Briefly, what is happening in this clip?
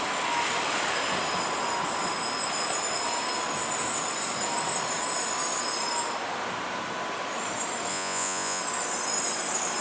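JR 103-series electric train's wheels squealing in a high, steady squeal as it rolls slowly through curved track.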